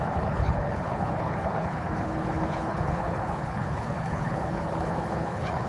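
Steady outdoor background noise: a low rumble and hiss, with a faint hum running under it and a few faint ticks.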